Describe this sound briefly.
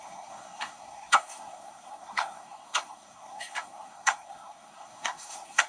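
Tabletop water-fed seesaw oscillator (a 'mechanical neuron') running, heard from its demonstration video.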